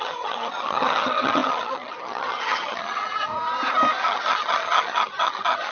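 Domestic hens clucking and chattering, several calls overlapping without a break, with a few light knocks.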